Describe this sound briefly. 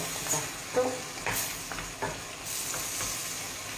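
A spoon stirring a crab and tomato sauté in a stainless steel pan, with irregular light knocks against the pan over a steady sizzle. White wine has just been added and is cooking off.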